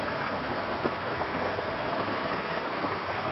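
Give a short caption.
Waterfall's falling water making a steady, even rushing sound.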